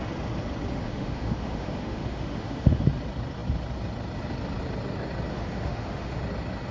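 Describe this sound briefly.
A parked bus's engine idling steadily.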